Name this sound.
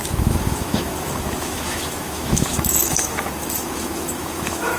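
footsteps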